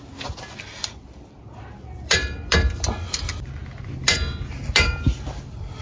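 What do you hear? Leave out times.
Torque wrench and socket on the wheel hub assembly's bolts to the steering knuckle of a Dana 30 front axle: sharp metallic clicks and clinks with a short ring, about a dozen, irregularly spaced.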